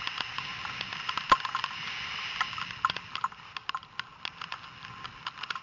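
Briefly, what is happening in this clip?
Skis sliding over snow, heard through a helmet-mounted camera.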